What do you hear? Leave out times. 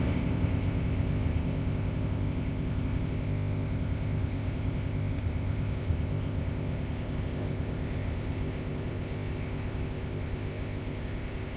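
Pipistrel Virus light aircraft's piston engine and propeller heard from inside the cockpit in cruise flight: a steady, loud drone.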